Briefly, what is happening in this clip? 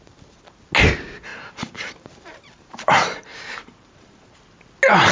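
A man's hard breathing and grunting under heavy effort.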